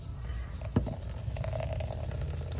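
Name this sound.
pouring liquid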